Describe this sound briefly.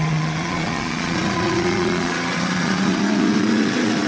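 Car engine on a chassis dynamometer during a baseline power run, breathing through a full exhaust that the owner calls crappy.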